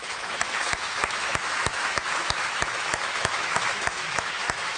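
Audience applauding: dense, steady clapping from a roomful of people, with individual sharp claps standing out.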